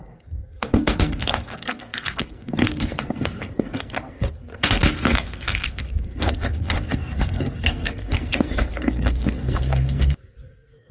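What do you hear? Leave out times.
Close-miked eating of smoked kielbasa sausage.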